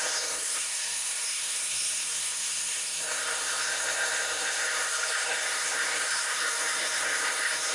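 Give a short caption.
Angle grinder driving a diamond core drill bit dry into a hard ceramic tile: a loud, steady motor whine over gritty grinding hiss.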